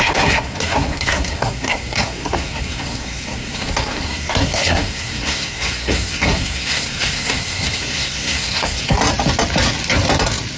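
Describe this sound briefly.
Fried rice sizzling in a nonstick skillet while a spatula stirs and scrapes it, in bursts of scraping strokes over a steady sizzle.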